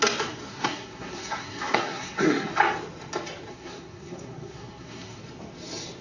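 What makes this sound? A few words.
voices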